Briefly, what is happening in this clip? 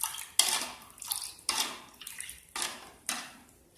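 A plastic spoon stirring coloured salt water in a plastic bowl, mixing in orange colour for a gel hand wash.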